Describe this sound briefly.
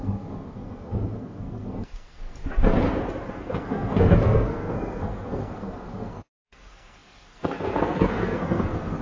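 Thunderstorm: deep rolling thunder over a steady hiss of rain.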